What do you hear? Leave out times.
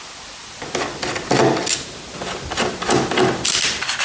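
Hands and a screwdriver working inside an opened iMac G5, around the hard drive and its mounting.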